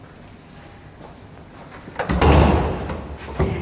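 A metal door thuds loudly about two seconds in, with a short echoing tail, then gives a lighter click near the end: a locked door being tried by its lever handle.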